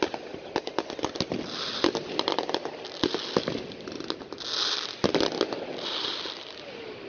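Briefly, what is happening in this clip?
Fireworks display: a rapid, continuous run of bursting aerial shells and crackling, with a few louder bangs standing out.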